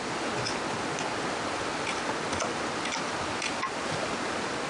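Heavy wide-bladed cleaver chopping on a wooden cutting board: about eight sharp knocks in an uneven rhythm.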